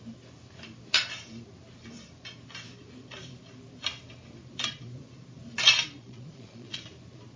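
Short, sharp clicks and knocks, about seven of them at uneven gaps and the loudest about six seconds in, as a thin rod is twirled and handled.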